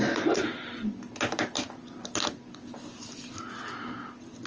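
Small hard clicks and taps of a Redmi Note 4's plastic and metal parts being handled and fitted together, a quick series of them in the first two and a half seconds, then a soft scrape and one more click near the end.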